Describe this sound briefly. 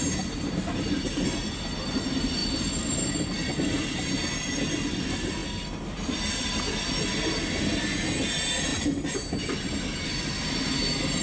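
Freight train tank cars rolling past, with a steady low rumble and clatter of steel wheels on rail.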